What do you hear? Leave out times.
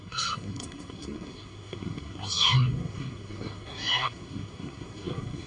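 Young kittens, about two weeks old, mewing faintly while they jostle to nurse on their mother.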